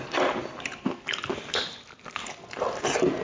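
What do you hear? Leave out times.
Close-miked chewing and biting of crispy fried chicken: irregular crunches and wet mouth sounds, picked up close by a clip-on microphone.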